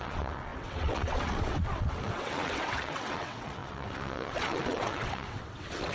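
Wind buffeting the microphone over small waves lapping on open water, with a few low gusty thumps a bit over half a second in.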